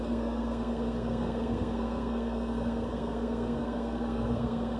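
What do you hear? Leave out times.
A steady machine hum with one constant low tone over an even noise.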